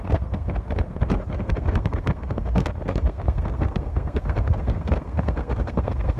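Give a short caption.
Heavy wind buffeting on the microphone, a dense rumble with gusty crackle, over the engine of a small single-engine floatplane taking off and climbing away.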